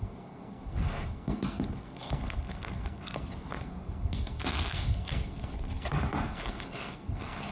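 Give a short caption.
Crispy roast pork belly skin crunching and crackling as it is cut with a knife on a wooden board and torn apart by hand.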